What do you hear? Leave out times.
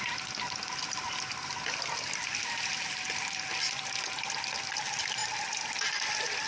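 Hot oil bubbling in a wok with steady sizzling and scattered sharp crackles and pops, as fried fish pieces drain above it in a wire strainer.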